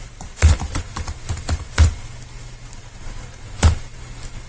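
Computer keyboard being typed on slowly: a handful of separate key clicks, irregularly spaced, over a faint low hum.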